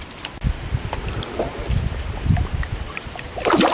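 Wind buffeting the microphone and light knocks and clicks of handling in an aluminium fishing boat, with a short, louder rushing burst near the end.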